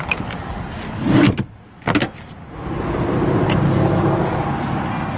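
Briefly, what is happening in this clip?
Handling noises inside a car.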